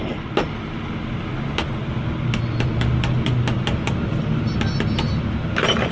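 Hammer striking a screwdriver held against the top of a Maruti Suzuki Ertiga gas shock absorber clamped in a vise, metal-on-metal taps during repair of the leaking shock. Two single strikes about a second apart, then a quicker run of light taps about four a second, and a louder short clatter near the end.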